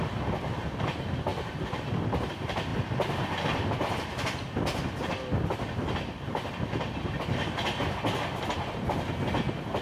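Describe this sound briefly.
Passenger train running at speed, heard from the open doorway of a coach: a steady rumble of wheels on the rails with a continual clickety-clack of wheels over rail joints.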